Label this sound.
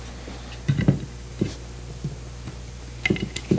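staple gun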